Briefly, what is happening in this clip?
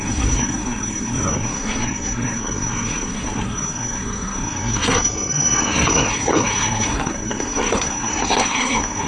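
Axial SCX10 RC crawler truck's electric drivetrain whining steadily as it crawls over rock, with several sharp knocks of its tyres and chassis against the rock.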